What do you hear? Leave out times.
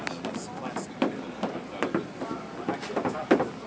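Indistinct voices of people talking nearby, with scattered sharp clicks and taps.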